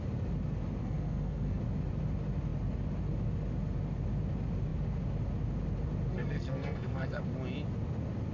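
Steady low drone of a Scania R440 truck's engine and road noise, heard inside the cab while cruising on the highway. A few faint words of speech come through about six and a half to seven and a half seconds in.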